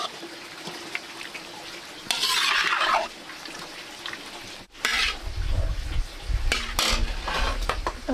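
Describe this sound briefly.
A metal ladle clinking and scraping in an aluminium wok as broth is scooped and poured into a bowl, with several splashy pours.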